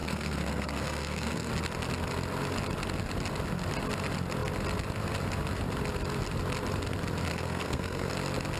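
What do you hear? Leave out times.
Onboard sound of a mini wedge dirt-track race car under way: its engine runs hard and loud under a steady rush of noise over the open cockpit.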